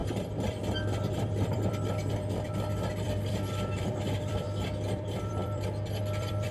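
John Deere crawler loader reversing, its backup alarm beeping faintly about once a second over a steady low drone from the machine.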